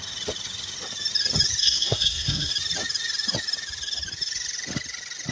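Redcat Everest 10 RC crawler's electric motor and geartrain whining steadily at a high pitch as it drives through snow, with crunches in the snow about twice a second.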